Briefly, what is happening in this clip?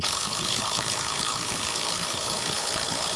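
A power driver sinking long screws into 2x6 rafter lumber.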